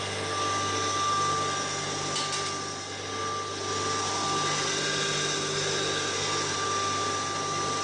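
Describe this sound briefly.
3 HP pulverizer mill running steadily while grinding rice through a fine sieve: a constant motor hum with a high, even whine over it.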